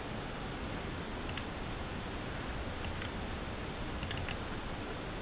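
Computer mouse-button clicks, about six short, sharp clicks, some in quick pairs and a quick run of three a little before the end, over a steady background hiss.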